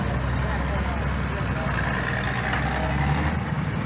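Gravely tractor engines running steadily under background voices. The lowest part of the engine sound drops away shortly before the end.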